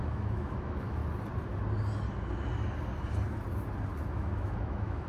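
Steady low rumble of distant city traffic ambience, with a few faint, brief high chirps near the middle.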